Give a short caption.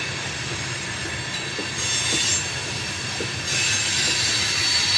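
Loaded coal hopper cars rolling around a curve on a steel trestle, a steady rumble with high wheel squeal from flanges grinding against the curved rail.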